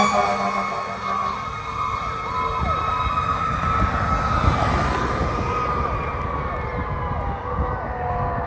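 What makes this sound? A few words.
siren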